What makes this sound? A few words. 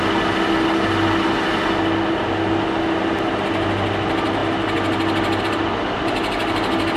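lathe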